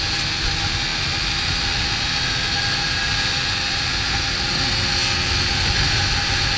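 TVS Apache RTR 200 single-cylinder engine running hard at high revs as the motorcycle gains speed, with heavy wind rush over the microphone. The freshly tuned carburettor pulls cleanly and evenly.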